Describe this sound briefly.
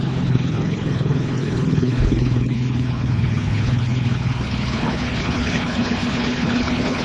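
Garbage compactor truck's engine running steadily at low revs.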